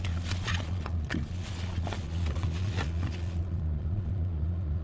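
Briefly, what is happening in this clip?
Gloved hands rummaging through bin bags and handling cardboard books and a card: scattered rustles and clicks over a steady low rumble.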